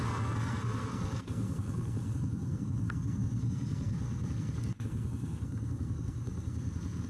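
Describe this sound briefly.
ATR twin-turboprop airliner at takeoff power rolling away down a wet runway.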